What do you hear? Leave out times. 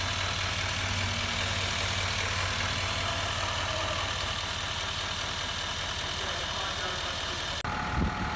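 Diesel truck engines idling steadily in open engine bays.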